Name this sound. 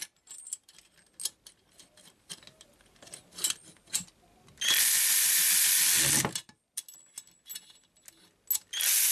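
ratchet wrench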